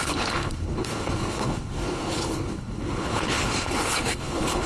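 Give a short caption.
Boots crunching on snow-covered ice and hands handling a winter tip-up at an ice hole.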